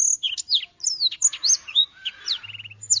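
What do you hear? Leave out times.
Black-throated canary singing.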